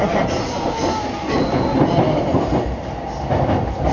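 JR East E233-series electric train heard from inside the car while running: a steady rumble of wheels on rails with a few sharp clicks over rail joints, and a brief high wheel squeal about half a second in.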